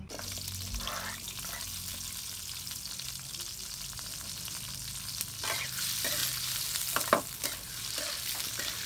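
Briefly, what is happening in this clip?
Aromatics (lemongrass, galangal, onion and chilli) frying in hot oil in a steel wok.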